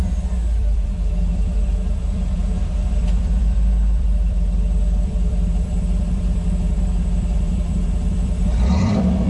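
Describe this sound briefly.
A 1998 Chevy Silverado 1500 is started through its new Flowmaster 40 Series dual exhaust with axle turndowns. After a short steady tone.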